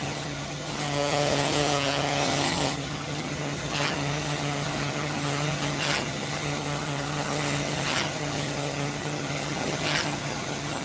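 Long-boom concrete pump pumping concrete up through its boom hose: a steady engine drone with a sharp knock about every two seconds as the pump changes stroke.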